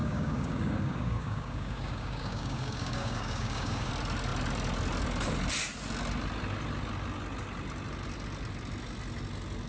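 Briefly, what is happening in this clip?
Engine of an International utility truck idling steadily.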